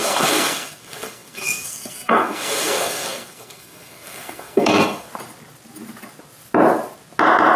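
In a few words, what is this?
kiln controller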